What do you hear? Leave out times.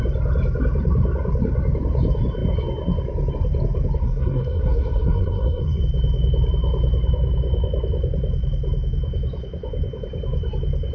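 Low, steady rumble of a large container ship's engines and its harbour tug working across the water.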